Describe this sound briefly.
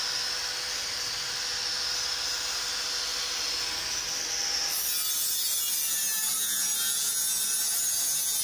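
Handheld electric angle grinder with a round abrasive disc running against a stainless-steel railing, a steady motor whine under a rubbing hiss that eases off briefly a few times.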